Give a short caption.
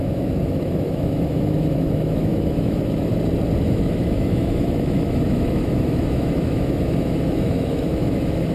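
Jeep TJ engine running steadily under way.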